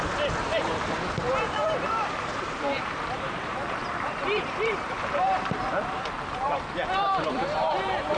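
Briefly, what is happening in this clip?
Football-match shouting.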